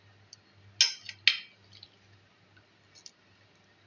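Metal spoon clicking twice against a glass bowl, about a second in and half a second later, as green jelly is spooned onto custard and fruit. A few faint ticks follow.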